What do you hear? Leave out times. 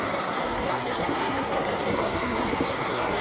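A long freight train of hopper wagons passing close by on electrified track.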